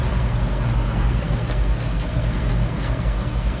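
Black Sharpie felt-tip marker writing on paper: faint scratching strokes as a short line of figures is written.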